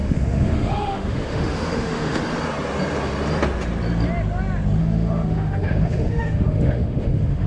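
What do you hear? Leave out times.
A small Suzuki Jimny 4x4's engine revving up and down repeatedly as it climbs and crawls over dirt mounds, with people's voices in the background.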